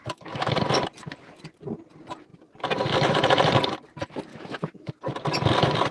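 Domestic sewing machine stitching a nighty's front placket in three short runs, each about a second long, with pauses between as the fabric is repositioned.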